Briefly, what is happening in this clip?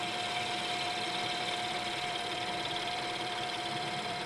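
Engine lathe running with a steady whine while the tool takes a light finishing cut across a spinning wooden pattern, adding a dry hiss.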